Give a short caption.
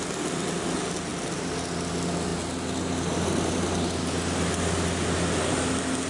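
Welding-shop noise: the steady crackling hiss of arc welding over a constant low machine hum.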